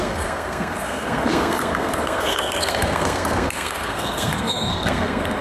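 Table tennis rally: the ball clicking off the bats and table in quick succession, over the steady background noise of a large sports hall, with a few short high squeaks mixed in.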